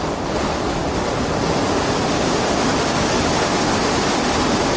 Bourg-l'Évêque - La Touche - Moulin du Comte, Rennes, France - Ecluse du canal
De temps à autre, l'écluse est ouverte de telle manière qu'elle fait le bruit de la marée.
From time to time, the lock is opened in such a way that it sounds like the flow and ebb of the tide.